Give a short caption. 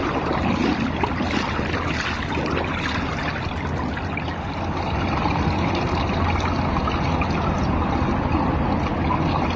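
Swimming-pool water sloshing and lapping against a camera held at the water's surface, a steady watery noise with a constant low rumble underneath.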